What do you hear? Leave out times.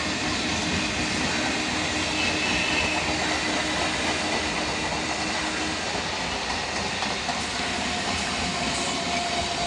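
A 12-coach electric multiple unit (EMU) suburban train slowly accelerating along the track, its motors whining in several steady tones that climb gradually in pitch over the rumble of wheels on the rails.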